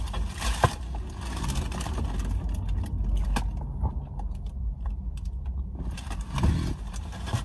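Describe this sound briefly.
Close-up eating sounds: a person chewing Taco Bell food, with crinkling and rustling of a paper wrapper and many small scattered clicks and crunches.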